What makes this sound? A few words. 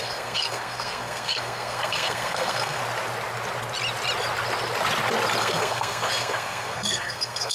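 birds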